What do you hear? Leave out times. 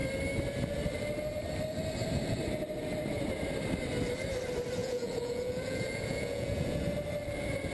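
Go-kart heard from on board at racing speed.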